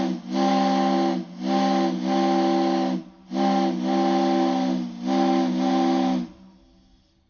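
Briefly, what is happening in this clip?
Crosby 10-inch three-chime steam whistle blowing a three-note chord with a steam hiss.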